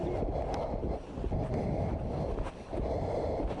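Ski-Doo snowmobile running along a packed snow trail: engine and track rumble with scattered knocks, mixed with wind buffeting the helmet-mounted microphone.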